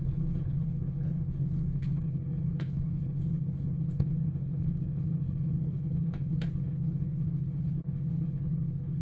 Diesel Multiple Unit, In the train compartment
Binaural recordings, Sony PCM D100+ Soundman OKM II